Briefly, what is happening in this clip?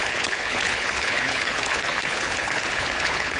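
Theatre audience applauding steadily, with many individual claps standing out, after a ballet variation ends.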